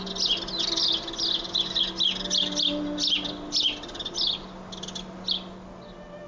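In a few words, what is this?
sparrow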